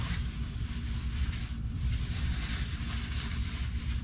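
Soft, uneven rustling of a clear plastic bag being handled, over a steady low hum.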